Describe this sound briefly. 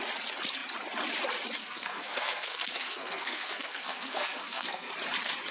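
Shallow stream rushing over rocks, with irregular splashes from feet wading through the water.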